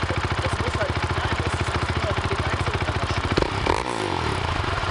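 Motorcycle engine running at a steady idle, with a short blip of the throttle about three and a half seconds in and the revs falling back to idle.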